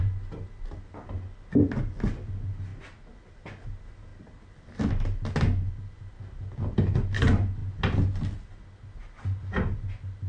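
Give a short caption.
Irregular thumps, knocks and rustles as a thick slab of sofa foam padding is pulled up and handled over a wooden seat frame with elastic webbing straps.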